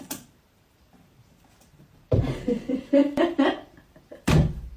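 Muffled voice-like sounds for about a second and a half, then a single sharp thump about four seconds in.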